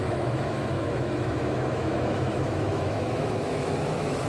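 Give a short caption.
Several dirt-track stock cars racing around the oval, their engines running loud and steady at racing speed.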